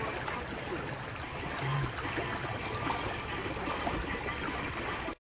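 Steady lakeshore ambience of water lapping against the stony shore, cutting off suddenly near the end.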